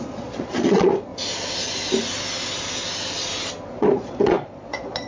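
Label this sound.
aerosol spray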